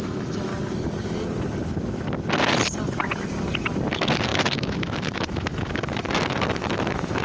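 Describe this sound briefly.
Wind buffeting the microphone over the engine and road noise of a moving vehicle.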